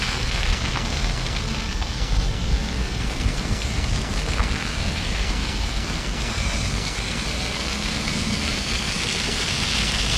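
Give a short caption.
Steady rushing noise of riding a bicycle: wind on the action-camera microphone and tyres rolling over paving slabs.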